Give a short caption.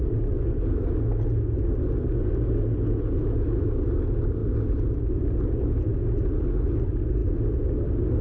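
Steady wind rush and rumble buffeting the microphone of a handlebar-mounted camera on a road bike riding at time-trial speed, with tyre noise from the asphalt mixed in.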